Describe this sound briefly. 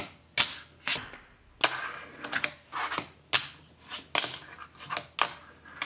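A fingerboard flicked and landed over and over: irregular sharp clicks and clacks of the board popping and its wheels hitting a fingerboard ledge and tabletop, with short scrapes between them as trick after trick is attempted.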